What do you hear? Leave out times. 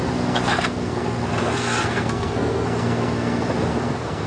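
Kawasaki Mule Pro FXT side-by-side's three-cylinder engine running as it drives along a dirt trail.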